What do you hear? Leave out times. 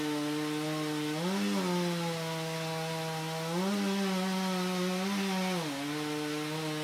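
Two-stroke chainsaw running at high revs in a cut.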